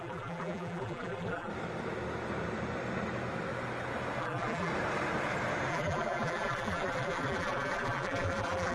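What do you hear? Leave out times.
JCB tractor's diesel engine working as it pushes snow with a front plow.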